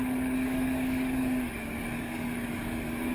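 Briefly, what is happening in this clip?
Personal watercraft engine running steadily at cruising speed, a continuous drone.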